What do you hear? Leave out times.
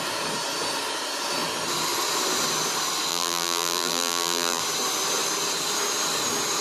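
Electric hand mixer running, its beaters whirring through cream cheese and sweetened condensed milk in a glass bowl.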